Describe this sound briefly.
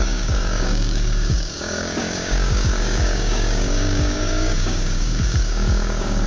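Enduro dirt bike engine running under throttle on a trail, its pitch rising and falling as the rider revs and eases off.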